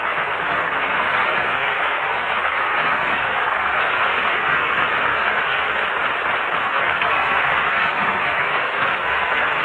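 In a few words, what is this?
applause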